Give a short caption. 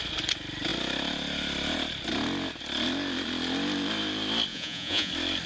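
Dirt bike engine revving up and down continuously as the bike is ridden over a rough trail, with scattered knocks and clatter from the machine over the bumps.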